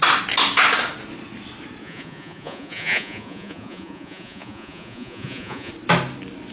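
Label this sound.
fabric rustling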